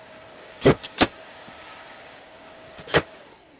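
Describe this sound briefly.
Scattered clicks and knocks of handling.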